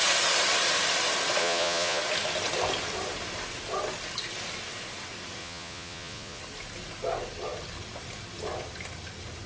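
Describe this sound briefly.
Black beans and their broth poured from a saucepan into a hot frying pan of browned rice.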